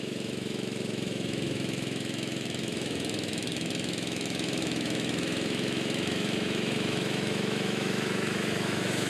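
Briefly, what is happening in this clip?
1983 Bolens G11 lawn tractor's 11 hp Briggs & Stratton single-cylinder engine, with raised compression and a different cam, running steadily under load while its mower deck cuts tall grass.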